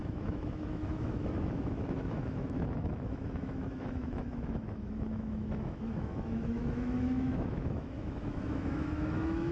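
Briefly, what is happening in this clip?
Sport motorcycle engine heard from on board while riding, its note rising and falling slowly with the throttle, over a steady rush of wind on the microphone.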